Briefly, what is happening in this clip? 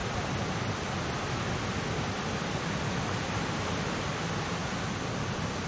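Kuang Si Falls cascading over low limestone ledges into pools: a steady rushing of water.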